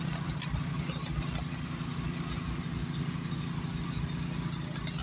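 A steady low engine hum, as of an engine idling, with a few faint brief clicks on top.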